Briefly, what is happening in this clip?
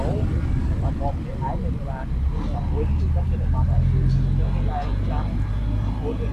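Street traffic.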